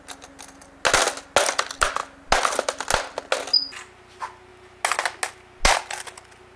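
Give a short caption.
Coins, plastic combs, hairbrushes and a golf ball dropped one after another onto a hard tabletop, each landing as a sharp clatter or click: dozens of impacts at irregular spacing, some in quick clusters.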